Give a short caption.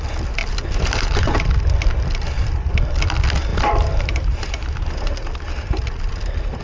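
A cyclocross bike rattling and clicking as it is ridden over rough ground, with irregular light knocks and jingles over a steady low rumble.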